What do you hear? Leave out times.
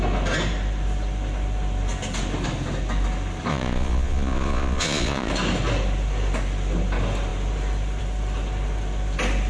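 Excavator engine running steadily as the machine is unloaded from a lowboy trailer, with several sharp metallic clanks from the boom and steel on the trailer deck.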